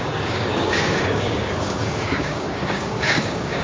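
Steady low hum and rush inside a Shinkansen car's vestibule, with a couple of faint brief soft sounds, one about a second in and one a little after three seconds.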